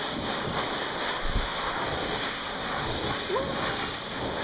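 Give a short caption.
Handheld hairdryer running steadily, blowing air close to the microphone, a steady rush with a thin whine.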